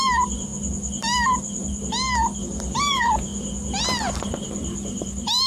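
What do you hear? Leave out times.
A cat meowing over and over.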